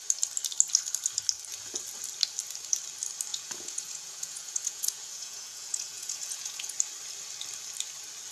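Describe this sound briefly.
Spinach pakoras in gram-flour batter deep-frying in hot oil in a kadhai.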